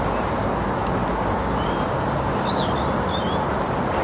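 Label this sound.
bird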